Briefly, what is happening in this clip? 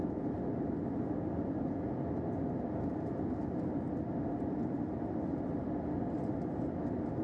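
Steady cabin noise inside an Airbus A320-232 airliner on approach: the even hum of its engines and the air rushing past the fuselage, with a few faint ticks.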